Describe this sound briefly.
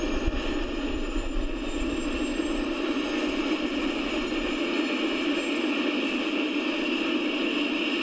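Scale RC Aérospatiale SA-315B Lama's Benedini sound module playing a turbine start-up: a steady jet-like rush with a thin high whine that climbs slowly in pitch.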